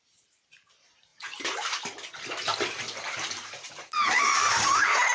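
Water splashing and sloshing in a bathtub as a cat is washed by hand, starting about one and a half seconds in. From about halfway the splashing grows louder and a high wavering voice sounds over it.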